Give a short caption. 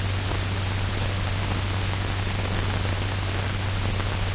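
Steady hiss with a low hum underneath.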